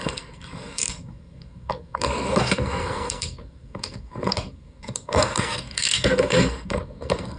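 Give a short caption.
Cardboard retail box of a keyboard-and-mouse set being handled and opened: irregular scraping, tearing and crinkling with small knocks.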